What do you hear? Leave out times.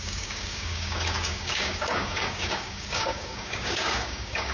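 A few sharp clicks and taps of a metal spatula on a flat griddle, over the faint sizzle of lentil-and-rice (adai) batter cooking on the hot pan.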